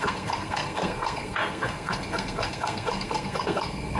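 Kitchen knife chopping on a wooden cutting board in quick, even strokes, about four a second.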